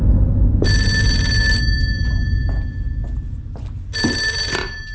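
Black rotary desk telephone's bell ringing twice: a ring of about a second, then a shorter one, over a low rumble that fades away.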